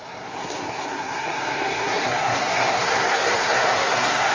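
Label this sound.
car engine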